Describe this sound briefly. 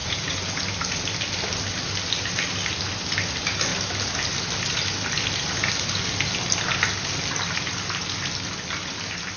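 Panko-breaded chicken donuts deep-frying in hot oil in a kadai.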